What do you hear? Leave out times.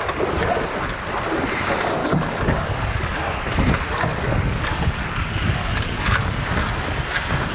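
Steady wind noise on the microphone over water rushing along the hulls of an F18 catamaran, a Goodall Design C2, sailing at speed.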